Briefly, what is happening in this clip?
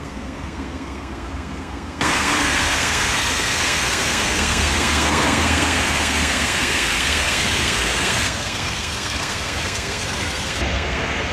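Running water of a stream, a steady rushing whose level and tone jump abruptly a few times.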